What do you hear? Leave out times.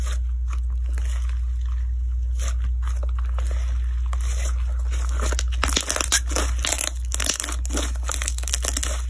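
Jelly slime mixed with bits of melamine sponge being squeezed and crushed between the fingers, the sponge bits giving a crisp, crackly crunch.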